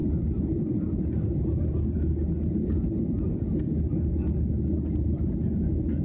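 Steady low rumble of a jet airliner's engines and rushing air, heard from inside the passenger cabin during the climb after takeoff.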